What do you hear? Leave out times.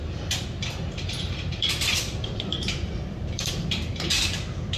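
Irregular light metallic clinks and clicks from a punching bag's hanging chain and fittings as the chain is fastened to a ceiling mount.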